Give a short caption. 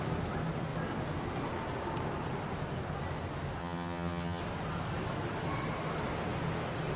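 Steady background noise of a covered market: a constant low hum and hiss with no distinct events.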